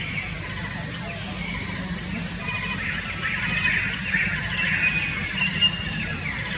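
Outdoor ambience: many short, high chirps from small birds, loudest around the middle, over a steady low hum of distant traffic.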